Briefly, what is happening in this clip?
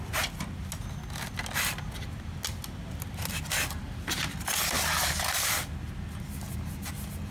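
Sheets of paper being handled and pushed into place in the plastic paper tray of an HP Color LaserJet M277n printer.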